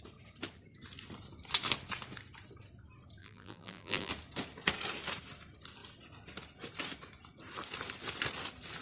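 Packaging being unwrapped by hand: irregular bursts of crinkling and rustling, with sharp clicks and knocks in between.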